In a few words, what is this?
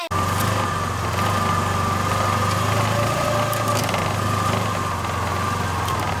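vehicle engine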